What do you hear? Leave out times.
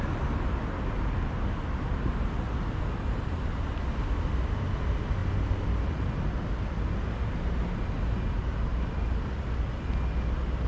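Steady city street traffic noise from cars on the road.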